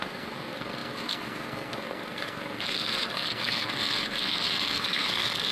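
Small boat engine idling steadily in the background. About three seconds in, a higher whirring joins it.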